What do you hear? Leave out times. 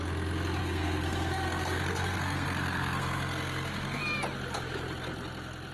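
Komatsu mini excavator's diesel engine running steadily under hydraulic work as the machine swings and raises its boom.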